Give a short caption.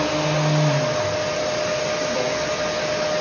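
Electric sander running steadily, sanding a coat of acrylic putty on a wall, a steady whine over a rushing noise.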